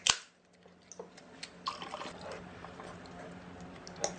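Table sounds of eating chicken wings: a sharp click shortly after the start, then scattered small clicks and faint wet, smacking sounds over a steady low room hum.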